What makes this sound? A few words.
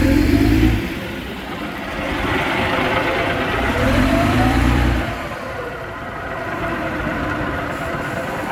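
bus engine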